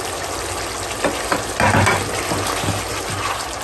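Mutton and fresh fenugreek leaves frying in a red chilli masala in a kadai on high flame, a steady sizzle. A spatula scrapes through the pan a few times, loudest about two seconds in.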